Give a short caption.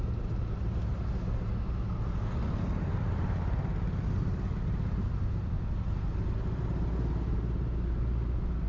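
Yamaha Aerox scooter riding along a street, its engine and road noise heard from a bike-mounted camera as a steady low rumble that swells and eases several times.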